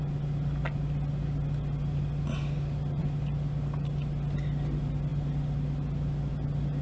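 A steady low hum, with a faint click about half a second in.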